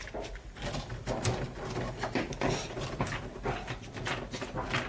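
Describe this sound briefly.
Irregular clicks, taps and scrapes of a screwdriver and stiff copper wire against the steel breaker panel as a ground wire is screwed down under the ground bar.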